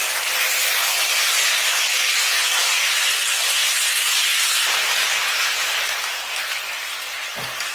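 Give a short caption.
N-scale model train, a 113 series in Yokosuka colours, running on track close by: a steady hissing rattle of wheels and motor.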